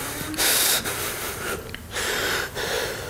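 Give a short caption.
A man breathing heavily and faintly: a few sharp breaths.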